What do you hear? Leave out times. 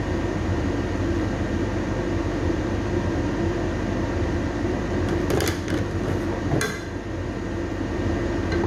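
Steady machine hum and whir, unchanging throughout.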